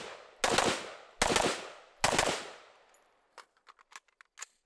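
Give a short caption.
AR-style rifle fired in quick pairs.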